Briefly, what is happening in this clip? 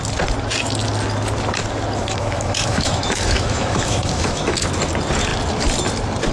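Ice axes and crampons striking ice and crusted snow during an ice climb lead: a string of sharp, irregular picks and kicks, some much louder than others, with climbing gear clinking. A low steady hum runs underneath.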